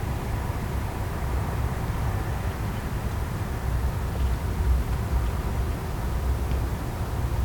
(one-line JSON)
{"title": "wermelskirchen, berliner straße: terrasse - the city, the country & me: flagstaffs in the wind", "date": "2011-06-18 01:00:00", "description": "wind-whipped ropes of flagstaffs, night traffic\nthe city, the country & me: june 18, 2011", "latitude": "51.14", "longitude": "7.23", "altitude": "312", "timezone": "Europe/Berlin"}